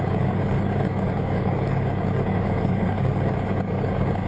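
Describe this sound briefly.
Ultralight airbike's engine and pusher propeller running steadily in cruise flight: a loud, even drone that holds the same pitch throughout.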